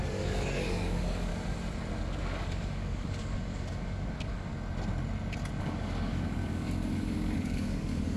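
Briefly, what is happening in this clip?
Tatsuo wheeled excavator's diesel engine running steadily as it digs, its note swelling now and then as the boom and bucket work, with occasional knocks and clatter of stone.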